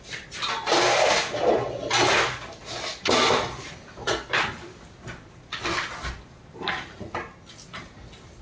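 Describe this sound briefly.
Paintbrush stroking chalk paint onto a wall.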